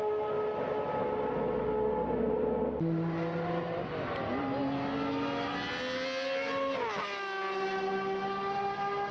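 Matra MS670's V12 racing engine at high revs, a high, steady note. After a cut it drops lower with quick throttle blips on downshifts, then the revs climb as the car accelerates, with an upshift about six and a half seconds in.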